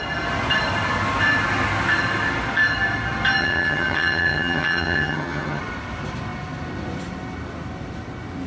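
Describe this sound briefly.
An Amtrak ACS-64 electric locomotive's multi-chime horn sounds at close range.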